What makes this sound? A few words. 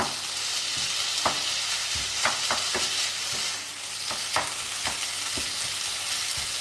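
frying food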